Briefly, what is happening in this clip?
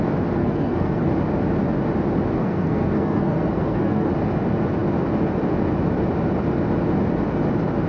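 Steady cabin noise of a jet airliner in flight: an even rushing of air and engine noise with a low hum underneath, unchanging throughout.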